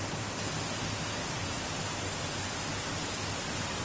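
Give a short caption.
Water rushing steadily through a salmon spawning channel: a loud, even hiss with no break.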